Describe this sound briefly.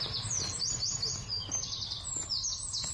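A songbird singing.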